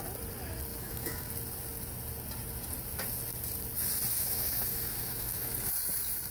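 Ground-beef burger patties sizzling on a charcoal grill's metal grate, with a few light clicks of a metal spatula. The sizzle grows louder about four seconds in, as a patty is flipped and its raw side meets the hot grate.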